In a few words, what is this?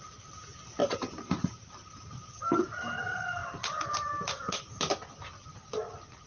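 rooster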